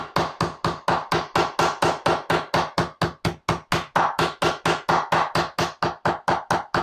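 Raw conch meat being pounded with a wooden spoon on a bamboo cutting board to tenderize it: a steady, fast run of smacks, about five a second.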